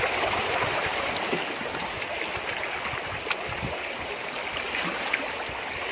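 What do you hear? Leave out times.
Seawater washing and surging among shoreline boulders: a steady rushing hiss that swells a little now and then.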